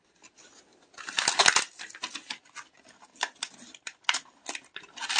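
A carded Hot Wheels car's package being ripped open: cardboard backing tearing and the plastic blister crackling in a run of irregular bursts and snaps, the loudest about a second in.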